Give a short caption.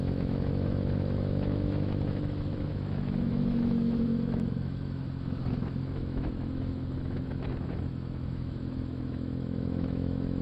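Suzuki Shogun 125's single-cylinder four-stroke engine running while riding, its pitch rising and dropping in steps several times as the revs change.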